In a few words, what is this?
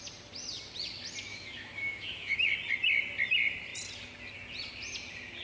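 bird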